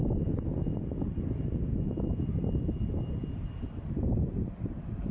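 City road traffic: cars passing close by, heard as an uneven low rumble of engines and tyres.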